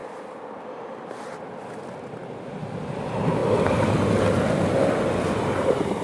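A Vogtlandbahn diesel multiple-unit train passing close by. Its rumbling noise swells about two and a half seconds in, is loudest for a couple of seconds as the cars go past, then fades near the end.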